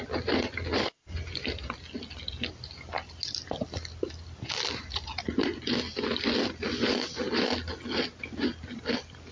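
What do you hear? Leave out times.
A person biting and chewing crispy roumy-cheese toast.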